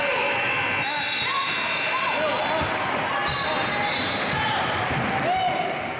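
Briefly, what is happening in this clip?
A basketball being dribbled on a gym's hardwood floor, with repeated thumps, short squeaks of players' shoes on the floor and voices of players and spectators around, all echoing in a large gym.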